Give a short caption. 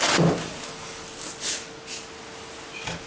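Powdered ore and sodium hydroxide mixture poured by the scoopful into a stainless steel reaction chamber.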